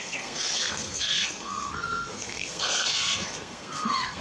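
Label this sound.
chough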